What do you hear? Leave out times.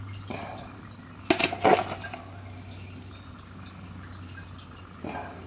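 A kitchen utensil knocking and scraping against a bowl as thick ice cream mixture is scooped and tapped off into a tub. Scattered knocks.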